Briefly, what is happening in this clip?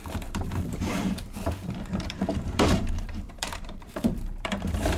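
Handling of the DX9 Capone figure's large plastic trailer on clear plastic wrapping: crinkling and rustling of the plastic packaging with sharp plastic clicks and knocks.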